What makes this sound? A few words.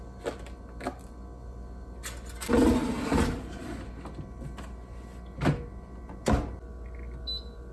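knocks and hum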